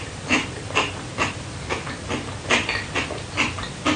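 Close-miked chewing of crunchy raw cabbage salad with the mouth closed: faint, even crunches about twice a second.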